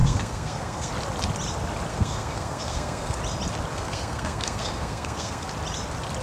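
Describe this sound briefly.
Waterside marina ambience.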